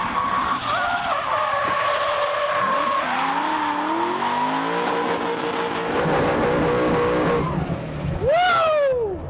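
Supercharged Ford Mustang RTR drift car drifting, its engine revs climbing and dropping over the hiss and squeal of sliding tyres. Near the end comes a sharp rev rise and fall, the loudest moment.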